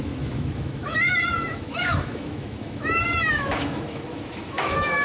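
A domestic cat meowing four times, about a second apart, each call rising and falling in pitch, the last one longer and steadier.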